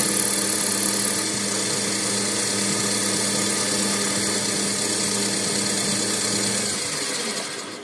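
Boxford lathe running steadily with a hum while its tool turns down the outside diameter of a brass rod; the sound dies away about seven and a half seconds in.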